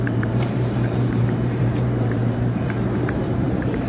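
Background noise of a large store: a steady low hum under an even wash of noise, with scattered faint light clicks.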